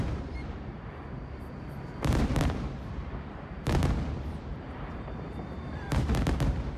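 Fireworks display: aerial shells bursting in loud booms about every two seconds, some doubled and one a quick run of cracks, over a steady low rumble between bursts.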